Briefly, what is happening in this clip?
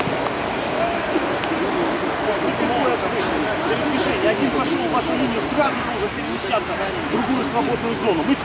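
Indistinct shouting and calling from several players' voices, over a steady background rush of noise.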